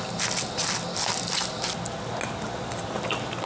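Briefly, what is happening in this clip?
Spoon mixing rice, vegetables and hot pepper paste in a paper bowl: faint soft squishing with a few scattered light clicks.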